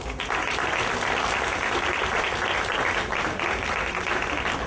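Audience applauding: a dense patter of many hands clapping that starts about half a second in.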